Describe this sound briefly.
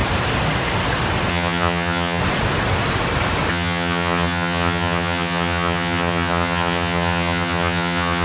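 Very heavy typhoon rain falling steadily: an even hiss of downpour on wet roofs, pavement and balcony, with scattered faint drop ticks.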